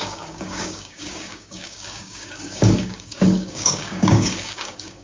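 Hand mixing fine semolina freshly wetted with hot water in a stainless steel bowl: soft, wet squishing and scraping of the crumbly dough, a handful of short squelches in the second half.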